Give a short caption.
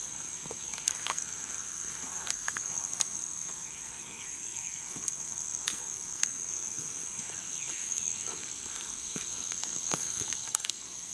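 A steady, high-pitched drone of insects, with scattered clicks and crunches of footsteps on dirt and leaf litter.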